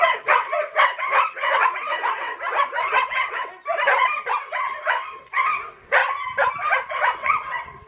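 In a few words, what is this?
dog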